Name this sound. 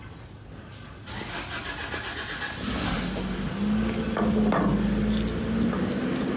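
engine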